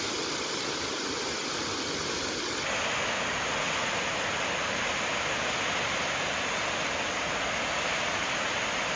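Steady rushing hiss of a tall waterfall plunging into a deep rocky gorge. It turns louder and brighter about two seconds in.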